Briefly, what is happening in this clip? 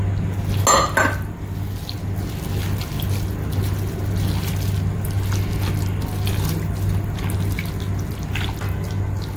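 Wet squishing of a hand mixing squid pieces with ground coconut masala and tamarind water in a glass bowl.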